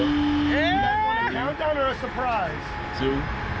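Indistinct human voices, a rider talking or vocalising without clear words, over a low steady background rumble. A steady hum cuts off about a second in.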